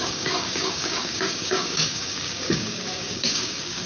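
Metal spatula stirring spinach into frying masala in a metal karahi: a steady sizzle, broken every half second or so by scrapes and knocks of the spatula against the pan.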